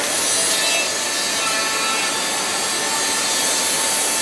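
Desma robotic shoe-making cell at work: a steady mechanical rasp and hum of the robot arm and its machinery, with faint steady whining tones over it.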